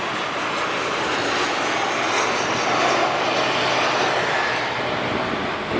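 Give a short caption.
A Boeing 737-900ER landing, its CFM56 turbofan engines giving a steady jet roar as it flares, touches down and rolls out.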